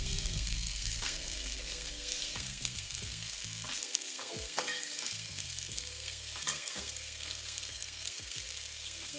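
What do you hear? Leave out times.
Food sizzling and frying on a hot cooking surface: a steady soft hiss with scattered small crackles and a few light clicks.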